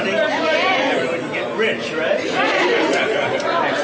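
Several people talking at once in indistinct, overlapping chatter.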